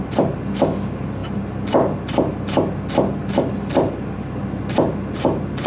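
Kitchen knife finely slicing turnip-leaf stalks on a plastic cutting board, each stroke a crisp cut ending in a knock on the board, about two to three cuts half a second in short runs with two brief pauses.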